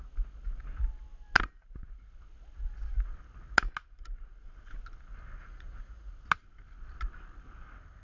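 Shotgun shots during a driven red grouse drive: three sharp reports, at about one and a half, four and six and a half seconds in, with a few fainter ones between, over wind rumbling on the microphone.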